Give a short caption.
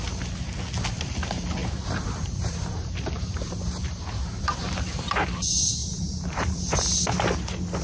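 Footsteps on dry grass and a concrete tee pad, with scattered light knocks, over a faint steady chorus of insects.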